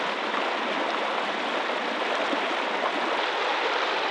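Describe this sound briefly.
Shallow rocky creek rushing and splashing over stones.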